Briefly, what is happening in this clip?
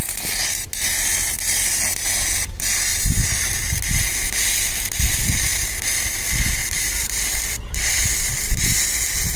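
Electric arc welding on a steel rail: the arc crackles and sizzles steadily, cutting out briefly a few times, as weld metal is built up on worn, damaged rail edges.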